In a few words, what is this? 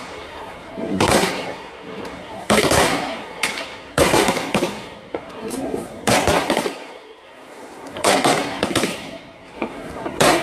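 fireworks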